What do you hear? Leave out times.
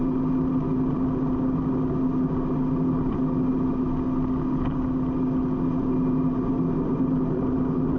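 Harley-Davidson V-twin motorcycle engine running at a steady highway cruise, with wind and road noise rushing past the fairing.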